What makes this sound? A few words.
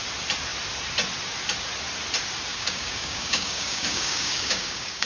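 ticking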